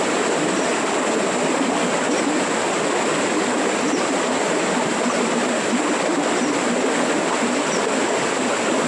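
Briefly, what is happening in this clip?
Light rain pattering on a pond.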